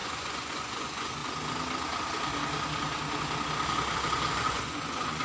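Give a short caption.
Isuzu dump truck's diesel engine running steadily, with a constant whine over it.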